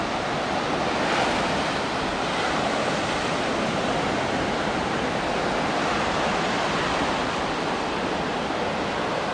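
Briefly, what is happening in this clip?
Ocean surf washing onto the beach: a steady rush of breaking waves that swells a little louder now and then.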